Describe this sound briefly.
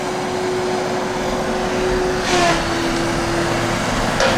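Tigercat rubber-tired feller buncher's engine and felling head running under load as it cuts its way through the pines, with a steady whine that gets louder as the machine works closer.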